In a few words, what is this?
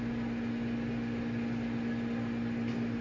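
crane truck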